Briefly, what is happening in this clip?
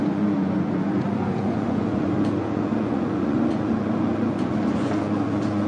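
Slow roped hydraulic lift travelling, heard from inside the car: a steady low hum with two held tones from the hydraulic power unit running.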